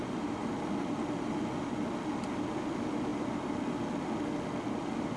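Triumph TR7 heater blower fan running steadily, a constant whir of the motor and rushing air.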